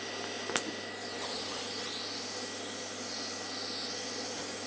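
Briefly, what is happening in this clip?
Pulsed DC TIG welding arc on an R-Tech TIG261 inverter welder, hissing steadily as a 4 mm stainless steel butt joint is fusion-welded without filler, over a steady low hum.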